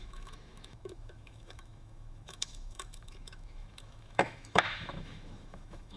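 Small metallic clicks and clinks of a steel circlip being worked into the bearing housing of a Harley-Davidson WLA star hub with circlip pliers, with two sharper clicks a little over halfway through, the second ringing briefly.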